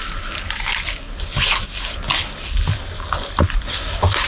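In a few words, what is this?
footsteps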